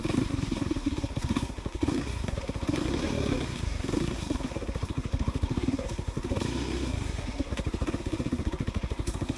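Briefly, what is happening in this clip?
Dirt bike engine running at low, uneven revs, its pitch rising and falling several times as the throttle is worked on a slow, rough trail.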